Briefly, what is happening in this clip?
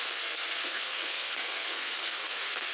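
Steady hiss of light rain falling, with a few faint ticks and clicks scattered through it.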